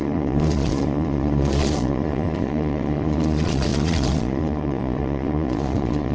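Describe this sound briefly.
Car driving along a road.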